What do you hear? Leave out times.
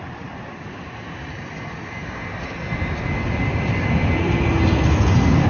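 Articulated electric trams running on rails.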